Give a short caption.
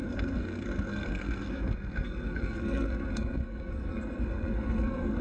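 Mountain bike being ridden on a paved path, heard from a camera mounted on the bike: a steady low rumble of tyres and wind, with frequent small rattles and clicks from the bike.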